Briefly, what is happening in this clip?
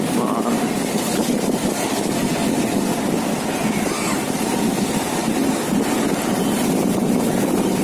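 Motorcycle engine running steadily while riding along a street, with road noise.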